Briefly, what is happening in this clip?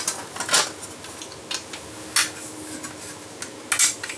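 3D-printed plastic parts clicking and rattling as they are handled: a screw with its printed washer being fitted while the perforated plate is held against its mounting brackets.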